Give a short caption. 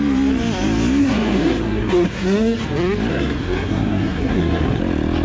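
Motocross bike engines revving up and down with the throttle through ruts and corners.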